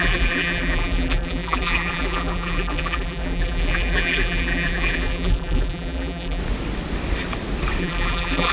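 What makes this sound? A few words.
kayak paddle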